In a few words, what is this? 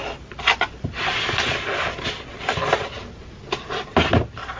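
scissors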